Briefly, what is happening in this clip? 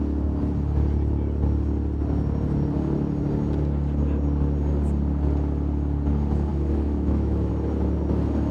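An 85-foot sportfishing boat's engines running under way, a steady low drone, with water rushing past the hull.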